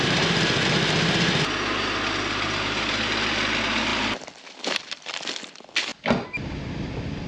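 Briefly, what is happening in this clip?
Small petrol engines running steadily: a grain auger's engine and a portable water pump, while water is run through the auger to flush out grain seed treatment.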